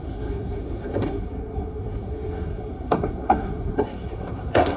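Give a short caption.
Scattered clicks and knocks of kitchen things being handled as a spoon and a small cup are fetched, with cupboard or drawer knocks among them, over a steady low hum.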